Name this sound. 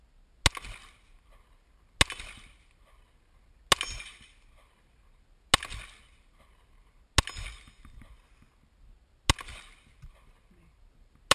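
pistol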